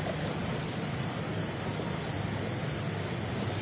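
Insects droning steadily at a high pitch, with a low even hum beneath.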